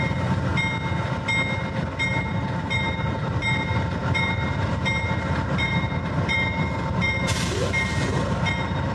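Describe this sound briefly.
Amtrak GE Genesis diesel locomotives pulling a passenger train slowly out of a station.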